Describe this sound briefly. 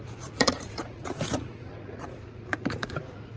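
Metal spud lug nuts clinking and scraping against each other in a cardboard bin as a hand rummages and grabs them.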